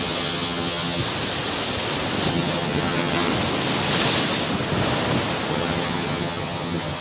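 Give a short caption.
Sea waves breaking and washing over rocks.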